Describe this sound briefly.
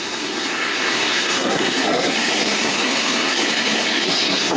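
Kubota RTV-X1100C's three-cylinder diesel engine idling steadily.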